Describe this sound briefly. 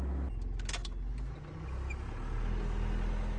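Heavy diesel engine idling with a steady low hum.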